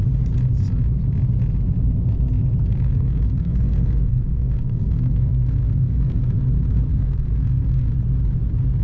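Car driving on a road, heard from inside the cabin: a steady low rumble of engine and tyres.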